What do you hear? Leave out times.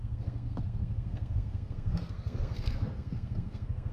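Off-road dirt bike engine running steadily at low revs, with scattered knocks.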